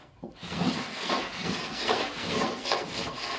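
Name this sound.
hand plane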